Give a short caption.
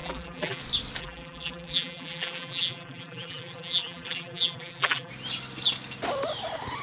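Farmyard chickens clucking, with many short high chirps of small birds throughout.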